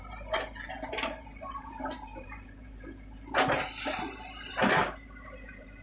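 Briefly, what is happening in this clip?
JCB 3DX backhoe loader's diesel engine running steadily.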